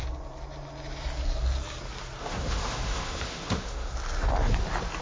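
Rivian R1T electric pickup crawling slowly over a rock ledge: tyres crunching and scraping on rock and gravel over a low rumble, with one louder thump about four seconds in.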